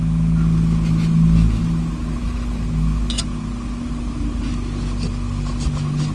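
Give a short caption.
A few faint, short clicks and light handling noises as a small plastic model engine held in a clamp is turned by hand, over a low steady hum.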